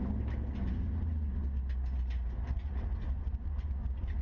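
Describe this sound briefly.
The Jeep Cherokee XJ's 4.8-litre LS V8 heard from inside the cabin while driving.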